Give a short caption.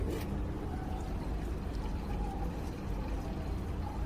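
Water running into the tub of a Midea MT740S top-load washing machine: a steady rushing trickle over a low rumble.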